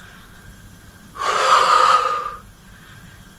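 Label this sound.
breathing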